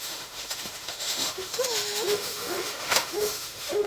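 Rustling from handling groceries, with one sharp knock about three seconds in as plastic egg cartons are picked up. Faint short wavering pitched sounds come and go underneath.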